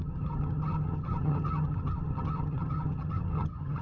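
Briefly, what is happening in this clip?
Steady wind rushing over the microphone of an action camera on a road bike at racing speed, mixed with road noise from the bike rolling over tarmac.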